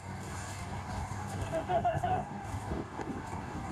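Wind rumbling and buffeting on the microphone in an open field, with faint voices talking in the background partway through.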